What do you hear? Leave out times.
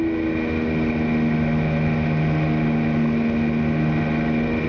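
Engine and pusher propeller of a Polaris Motor flying inflatable boat running steadily in flight.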